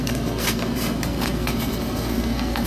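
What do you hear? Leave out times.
Box-cutter knife cutting and scoring corrugated cardboard: irregular clicks and scratchy scrapes, over a steady low hum.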